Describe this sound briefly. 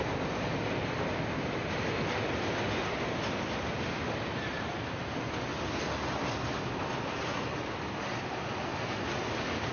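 A long rake of bogie tank wagons rolling steadily past, their wheels clattering on the track.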